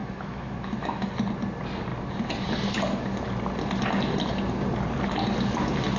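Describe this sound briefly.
A man chugging water from a plastic gallon jug.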